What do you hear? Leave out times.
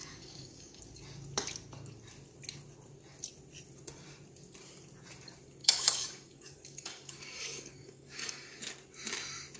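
Close-up eating sounds of spicy instant noodles: chewing, with scattered sharp clicks of the fork against the plastic bowl.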